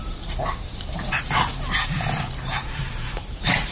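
Pug breathing and panting with its mouth open, with one short, louder burst of sound near the end.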